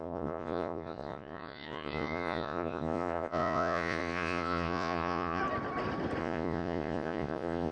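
Spectators and players shouting and calling at a soccer match. About three and a half seconds in, the sound breaks off suddenly and comes back as a louder crowd murmur, with one voice holding a long call.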